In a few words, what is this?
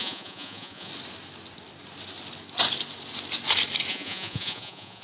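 rustling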